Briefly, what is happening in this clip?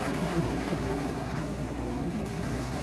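An engine idling steadily.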